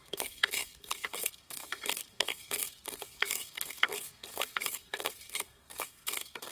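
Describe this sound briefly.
A spoon stirring and scraping coriander seeds and other whole spices as they dry-roast in a pan without oil.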